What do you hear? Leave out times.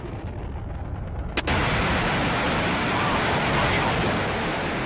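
Soyuz 2.1a rocket engines' exhaust noise at liftoff.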